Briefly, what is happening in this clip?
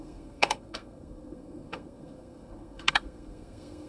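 Key presses on a computer keyboard: a handful of sharp, separate clicks, two of them in quick pairs, over a faint steady hum.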